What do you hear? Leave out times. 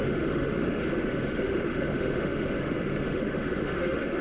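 Steady engine drone under a constant high whine.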